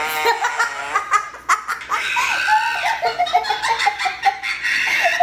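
A young child laughing loudly and without a break, in repeated high-pitched giggles.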